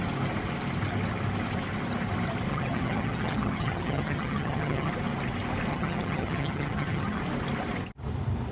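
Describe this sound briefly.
Chicken deep-frying in bubbling oil.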